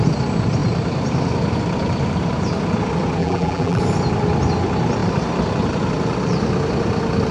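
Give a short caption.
Road traffic on a city street: trucks and cars running past in a steady rush.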